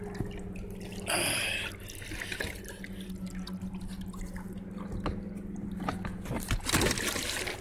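Water dripping and splashing as a Minn Kota trolling motor is raised out of the water on a kayak, over a steady low hum. There is a brief rush about one and a half seconds in and a louder one near the end.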